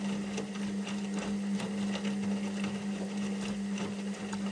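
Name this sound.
washing machine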